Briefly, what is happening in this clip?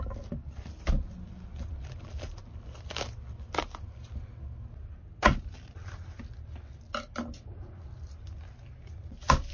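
Dry onion skin being peeled and torn off by hand over a wooden cutting board, a rustling, papery tearing, with a few sharp knocks later on.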